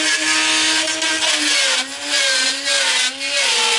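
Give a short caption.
Dremel rotary tool with a circle-cutter attachment running as it cuts a round hole through soffit panel. Its high whine sags and wavers in pitch as the bit bites into the cut.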